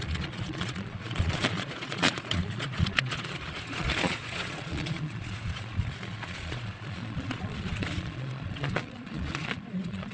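Plastic courier mailer and bubble wrap crinkling and rustling as hands tear open and unwrap a parcel, with many sharp little crackles.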